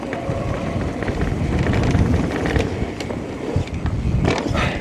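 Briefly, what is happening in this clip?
Electric mountain bike rolling over a rough dirt trail: steady tyre and drivetrain rumble and rattle.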